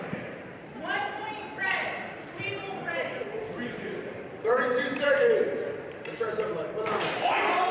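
Indistinct voices talking in a large, echoing hall, with a few sharp clicks near the end.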